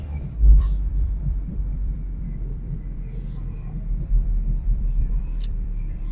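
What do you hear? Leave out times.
Low rumble of a car driving through city streets, heard from inside the car.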